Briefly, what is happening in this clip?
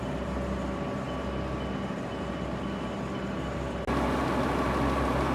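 A 1993 Sanden 851 six-colour web offset printing press running, a steady mechanical drone with a few constant whining tones.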